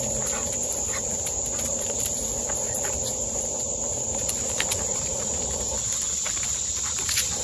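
Footsteps of a walker and two leashed dogs on a wood-chip trail, irregular soft crunches, over a steady high insect hum and a low rumble.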